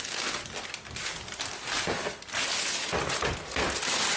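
Clear plastic packaging bag crinkling and rustling as it is slid off a portable printer and handled, with a sharper crackle near the end.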